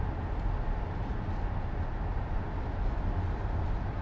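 Steady low rumble of a moving vehicle: engine and road noise running evenly, without change.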